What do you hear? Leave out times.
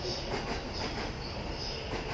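JR East E233-series electric commuter train pulling in alongside the platform.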